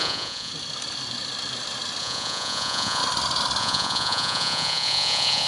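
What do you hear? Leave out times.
16mm-scale live steam garden-railway trains running past: steady steam hiss and the running noise of small wheels on the metal track.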